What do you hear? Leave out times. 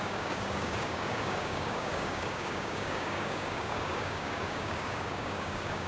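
Steady rush of small ocean waves washing through shallow water over sand.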